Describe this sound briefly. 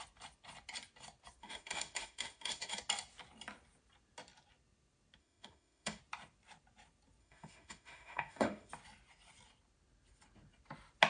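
Hands working small brass hardware at a wooden workbench: scattered clicks and light metallic taps as brass pivot arms and brackets are handled and fitted to a wooden frame, with two longer stretches of rustling and scraping.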